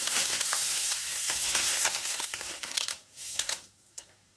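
Granulated sugar pouring from a plastic packet into a plastic mixing bowl of flour: a steady, rushing hiss for about three seconds, then a few light clicks and knocks as the packet is handled.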